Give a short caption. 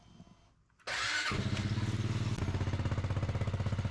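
A Trailmaster 300 XRS buggy's 300cc fuel-injected engine is started on fresh oil after an oil change.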